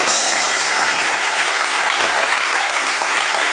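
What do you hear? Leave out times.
Church congregation applauding: loud clapping from many hands.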